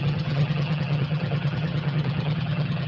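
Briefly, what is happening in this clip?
Yamaha Jupiter MX's 135 cc liquid-cooled single-cylinder four-stroke engine idling steadily on its stand, with a quick, even exhaust beat.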